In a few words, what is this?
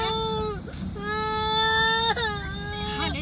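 child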